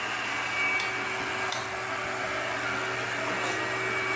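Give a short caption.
Steady, vacuum-like whirring of a workshop dust extractor running.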